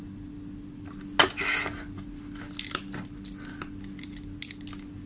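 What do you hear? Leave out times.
Small, irregular clicks and rattles of wires, a multi-tip DC power adapter plug and multimeter test leads being handled on a workbench.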